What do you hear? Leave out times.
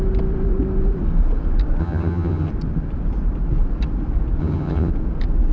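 A car's engine and tyres rumble low and steady, heard from inside the cabin while it drives slowly.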